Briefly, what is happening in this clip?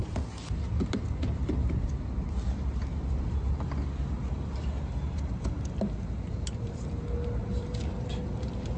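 Plastic headlight housing being handled and fitted into place: scattered clicks and knocks of plastic parts and rustling of a plastic bag, over a steady low rumble.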